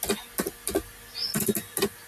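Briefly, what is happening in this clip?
Typing on a computer keyboard.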